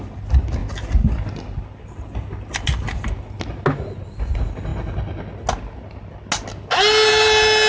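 Pentax Espio 140M compact film camera being worked by hand: several sharp plastic clicks, the loudest about three and a half seconds in as the film back pops open. About six and a half seconds in, the camera's small electric motor whines steadily for about a second and a half, then stops abruptly.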